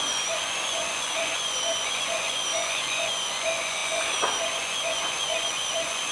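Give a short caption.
High-speed dental air-turbine handpiece running with a high, slightly wavering whine and a steady hiss while cutting a primary tooth for a crown prep.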